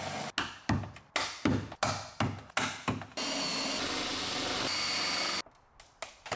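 Cordless drill cutting out spot welds in a car's steel roof rail, run in a series of short bursts and then in one steady pass of about two seconds with a thin high whine of the bit in the metal.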